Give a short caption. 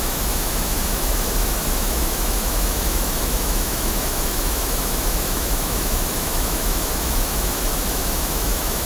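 Steady pink-noise test signal played through a loudspeaker and picked up by a Neumann U89 condenser microphone, as an even, unchanging hiss for a frequency-response measurement.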